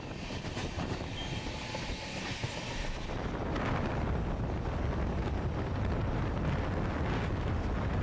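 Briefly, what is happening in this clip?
Moving express passenger train heard from aboard: a steady loud rumble of wheels on rails with scattered clicks, plus wind noise on the microphone.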